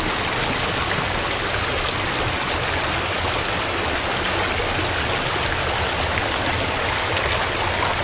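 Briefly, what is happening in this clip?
Steady rushing water of a mountain stream, an even hiss.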